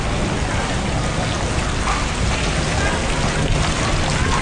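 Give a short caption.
Fountain water splashing and trickling steadily, under a murmur of indistinct voices.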